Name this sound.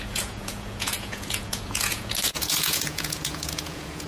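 sauce packet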